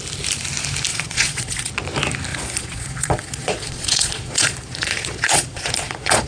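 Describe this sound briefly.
Glossy clear slime full of foam beads, sequins and glitter being squished, stretched and folded by hand, giving irregular sticky crackles and sharp pops.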